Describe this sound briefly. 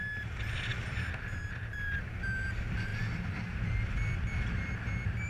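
Paraglider variometer beeping, its pitch slowly rising and falling with the rate of climb, over wind rushing on the microphone.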